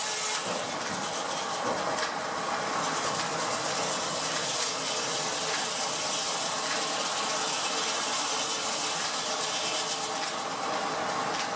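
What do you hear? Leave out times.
Steam-powered sawmill running: line-shaft pulleys and flat belts turning, driven by a one-cylinder steam engine.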